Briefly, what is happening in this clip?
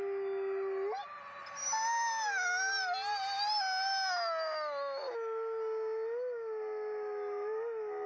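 Canadian/Rocky Mountain gray wolf howling.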